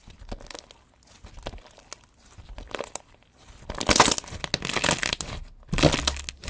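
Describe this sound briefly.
Slime being squeezed, kneaded and stretched by hand, crackling with many small clicks.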